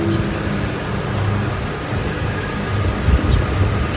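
Outdoor ambience: a steady, high insect chorus over a low rumble on the phone's microphone.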